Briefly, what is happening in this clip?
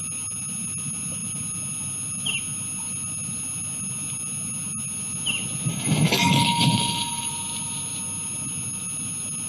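A bald eagle's wing strikes the nest camera's pole as it flies in to land.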